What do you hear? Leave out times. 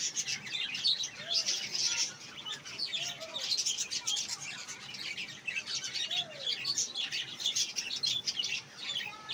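A flock of caged budgerigars chirping and chattering without a break, many short, high calls overlapping, with a few lower gliding call notes among them.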